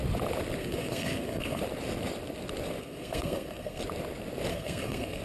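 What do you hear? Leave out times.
Wind and rain on a handheld camera's microphone: an uneven low rumble, with a few sharp taps.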